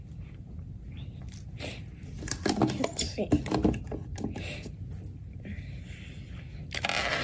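Small clicks and taps of items being handled and set down on a wooden desktop, over a steady low room hum, with a short rustle near the end.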